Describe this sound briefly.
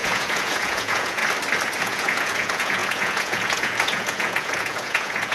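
A congregation applauding: many hands clapping together at once, starting suddenly and holding steady.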